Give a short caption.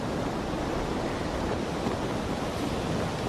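Heavy rain and strong wind buffeting the microphone in a storm.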